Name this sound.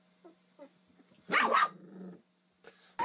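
puppy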